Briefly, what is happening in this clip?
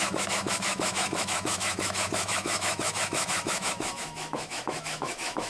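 Hands washing and rubbing a colander full of small freshwater fish: wet rubbing and water trickling.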